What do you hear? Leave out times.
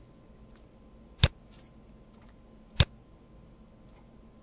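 Computer keyboard and mouse clicks.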